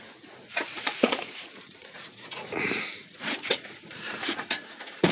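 Footsteps crunching and rustling through dry fallen leaves, with irregular small snaps and cracks.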